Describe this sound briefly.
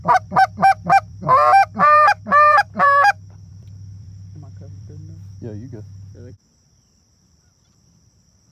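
Goose call blown hard by a hunter to lure an approaching flock: a fast run of about eight short clucks.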